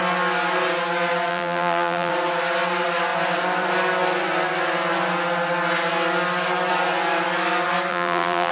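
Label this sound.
drone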